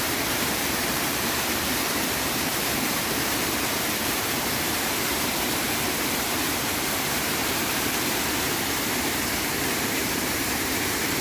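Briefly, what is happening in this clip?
Floodwater pouring over a dam spillway and crashing down over rocks.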